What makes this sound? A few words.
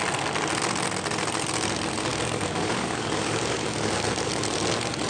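car engine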